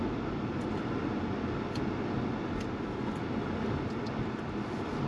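Steady road and engine noise heard inside the cabin of a moving car, with a few faint ticks.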